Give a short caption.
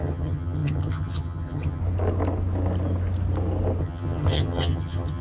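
A steady low hum throughout, with scattered small clicks and scrapes of fishing gear being handled in a plastic kayak while a hooked fish is dealt with, and a faint voice in the background.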